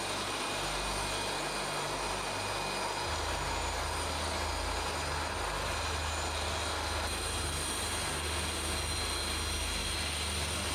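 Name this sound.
engine noise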